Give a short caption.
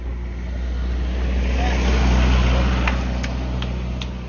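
A motor vehicle passing close by.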